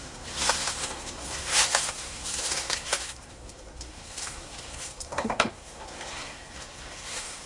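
Footsteps and rustling through dry bamboo leaves and brush, in irregular scrapes and crunches. There is one short, lower knock or creak just before the middle.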